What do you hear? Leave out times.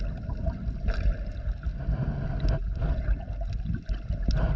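Underwater water noise heard through a chest-mounted GoPro's waterproof housing as a snorkeler dives: muffled gurgling and rushing water with a low rumble and frequent sharp clicks.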